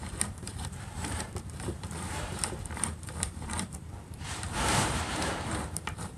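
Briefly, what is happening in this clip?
Miller Falls two-speed hand drill being cranked to bore into a wooden plank: irregular light clicks and crackles from the gears and the bit cutting wood.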